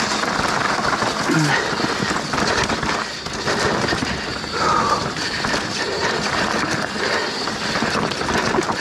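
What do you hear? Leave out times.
Mountain bike ridden fast down a dirt singletrack: a steady rush of tyre noise over dirt and rocks, broken by frequent rattles and knocks from the bike as it hits bumps.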